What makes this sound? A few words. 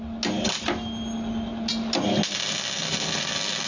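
welder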